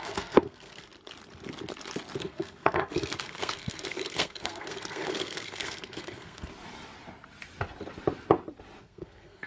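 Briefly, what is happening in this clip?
Thin clear plastic packaging bags crinkling and crackling in irregular bursts as they are pulled open by hand.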